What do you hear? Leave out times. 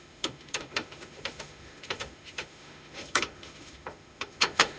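Scattered, irregular sharp clicks and ticks of a hand screwdriver snugging down the small screws that fix a motherboard to the metal standoffs of a PC case.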